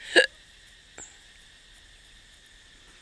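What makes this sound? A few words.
insects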